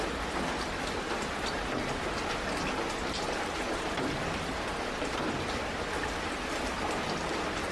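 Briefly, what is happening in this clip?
Steady rain falling on leafy garden plants: a dense, even hiss broken by many separate drop taps.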